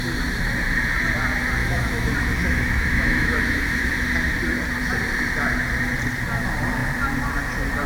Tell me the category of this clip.
Soundscapes > Nature